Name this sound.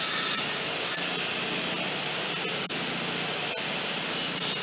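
circular saw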